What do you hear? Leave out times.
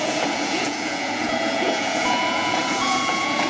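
KRL Jabodetabek electric commuter train rolling slowly round a curve.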